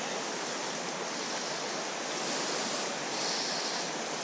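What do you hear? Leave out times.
Steady rush of a shallow river flowing and rippling around the wader's legs and over stones.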